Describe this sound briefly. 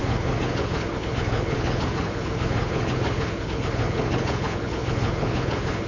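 Diesel shunting locomotive's engine running steadily.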